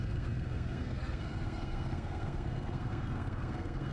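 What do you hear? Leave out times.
Road traffic in a busy city street, cars and motorbikes driving past, with a steady low rumble.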